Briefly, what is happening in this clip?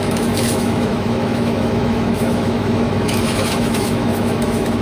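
A steady low hum runs throughout.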